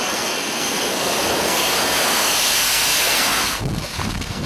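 F-35B fighter's jet engine running during its short takeoff roll, a loud rush of noise with a thin steady whine, growing slightly louder. Near the end it cuts off abruptly to a softer rush like wind.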